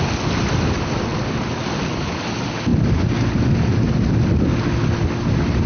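Heavy wind buffeting the microphone aboard a moving small boat on open water, a loud low rumble that turns abruptly louder about three seconds in, with a faint steady hum underneath in the second half.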